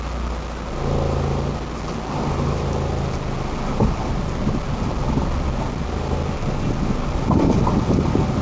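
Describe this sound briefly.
A car's engine and road noise heard from inside the cabin while driving, the engine note stepping up and down.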